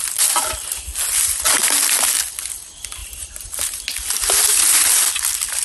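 Dry leaves and grass crunching and rustling under footsteps, in two bursts about two and five seconds in, with a few light clicks between.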